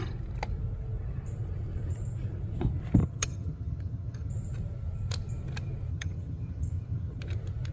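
Scattered light clicks and taps of a metal worm-drive hose clamp and a screwdriver against a hose mender's metal fitting as they are handled, the sharpest a little before three and a half seconds in, over a low steady hum.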